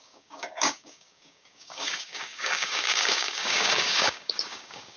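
A single scissor snip trimming a seam allowance, then a couple of seconds of crackly rustling from insulated, foil-faced bag fabric being handled and bunched up.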